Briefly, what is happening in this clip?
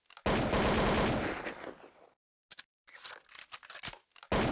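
Gunfire: a few scattered shots.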